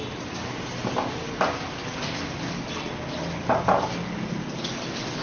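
Rubber spatula scraping thick whipped cream off a plate into a glass bowl and stirring it in, with a few soft knocks of the spatula against plate and bowl over a steady hiss.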